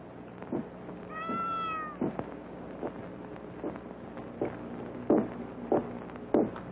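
Film soundtrack with a steady hum: a short high meow-like cry that rises and falls about one and a half seconds in, then evenly paced knocks, about one every two-thirds of a second, growing louder toward the end like footsteps approaching across the office.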